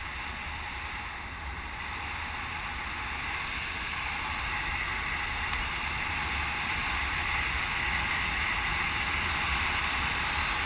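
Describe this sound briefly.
Wind rushing over a helmet-mounted action camera on a fast road-bike descent.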